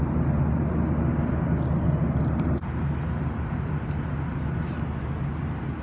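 Steady cabin noise of a Boeing 737 jet airliner in flight: the roar of engines and rushing air with a low hum underneath. It drops a little quieter about two and a half seconds in.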